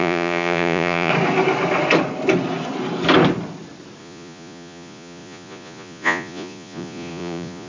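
Electric motor of a wheelchair van's power in-floor ramp running with a steady hum as the ramp slides out, with a few clicks and a loud clunk a little past two and a half seconds in, as the ramp extends fully and sets down. The hum then stops, and a single knock follows about two and a half seconds later.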